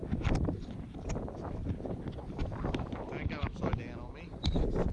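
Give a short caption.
Wind buffeting an action camera's microphone on an open fishing boat, a loud, uneven rumble, with frequent sharp knocks and clicks from handling and gear on the boat.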